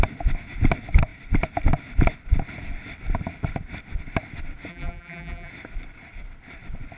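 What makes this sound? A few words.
footsteps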